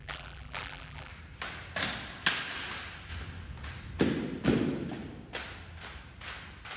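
Rifle drill: a rapid, irregular series of sharp clacks and smacks as hands slap and catch drill rifles, each echoing in a large hall. About four seconds in come two heavier, deeper thuds of rifle butts or boots striking the concrete floor.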